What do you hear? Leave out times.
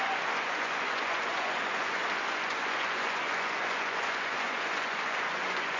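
Large concert audience applauding steadily, a long unbroken ovation.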